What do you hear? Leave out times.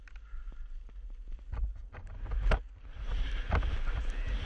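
Mountain bike ridden fast down a wet trail: wind buffeting the camera microphone as a constant rumble, with tyre noise on wet dirt and many sharp knocks and rattles as the bike hits bumps and roots.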